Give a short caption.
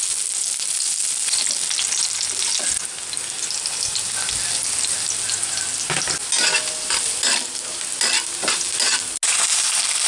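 Onions sizzling in hot oil in a steel wok, with a metal spatula scraping and knocking against the pan as it stirs.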